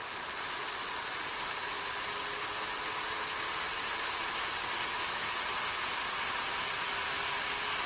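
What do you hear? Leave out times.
Miniature one-inch (25.4 mm) Tesla turbine spinning up on air fed through its inlet tube.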